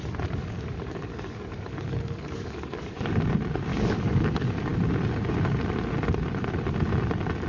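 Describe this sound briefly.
Steady hiss of rain.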